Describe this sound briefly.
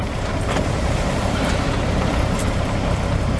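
Semi-truck diesel engine running steadily at low road speed, heard from inside the cab, with tyres on a rain-wet street.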